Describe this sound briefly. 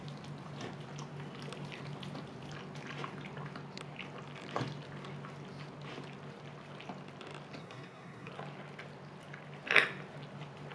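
Husky mother licking a newborn puppy clean: wet, irregular licking and smacking with a few sharp clicks.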